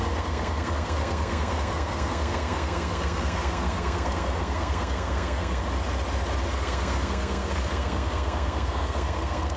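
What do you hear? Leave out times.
Double-stack container train passing close by.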